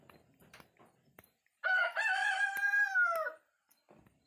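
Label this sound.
rooster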